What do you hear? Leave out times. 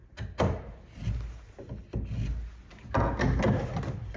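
Bevel-edge chisel pushed by hand, paring thin shavings off a softwood halving joint in several short, irregular scraping strokes.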